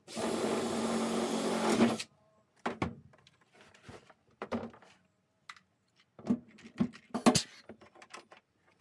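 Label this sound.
rivet gun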